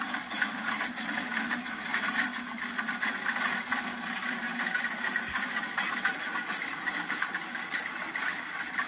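Pickup truck running at low speed while towing a boat on a small wheeled cart, with a steady rolling, rattling noise along the pavement. It cuts off suddenly near the end.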